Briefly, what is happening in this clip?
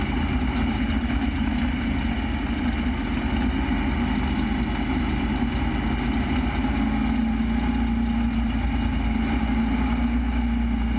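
Super stock race car's engine heard from inside the car, running steadily at an even, moderate speed with no hard revving.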